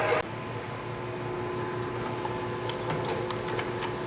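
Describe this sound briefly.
Manual metal lathe running while a spade drill cuts into solid bar stock, a steady machine sound with several fixed tones.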